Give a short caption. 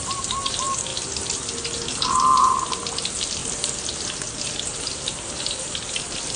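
Wontons deep-frying in hot oil in a wok.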